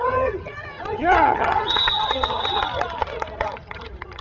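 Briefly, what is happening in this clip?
Spectators and players shouting and cheering over one another during a youth football play.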